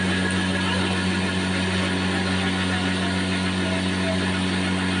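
Homemade cotton candy machine running, its spinner head turning and the motor giving a steady, even hum with a constant low tone.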